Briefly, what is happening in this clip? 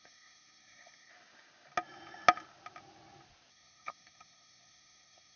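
Sharp clicks and knocks recorded underwater.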